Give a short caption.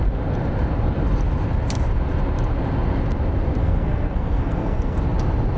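Loud, steady road and engine noise heard from inside a moving vehicle on a highway.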